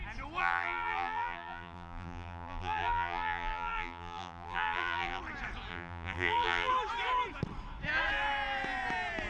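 Men shouting to each other across a soccer pitch in about five separate calls, each a second or so long.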